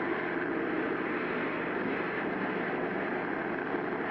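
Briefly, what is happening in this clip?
NASCAR stock cars' V8 engines running flat out on the track, a loud, steady, continuous drone with no breaks.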